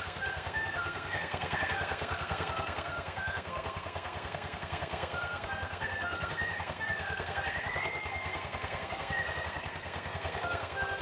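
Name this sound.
motorcycle engine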